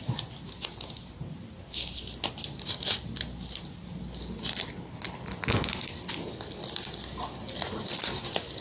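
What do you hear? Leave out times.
Wrapping paper and flower stems being handled, rustling and crinkling in many short, irregular crackles as a bouquet is wrapped by hand.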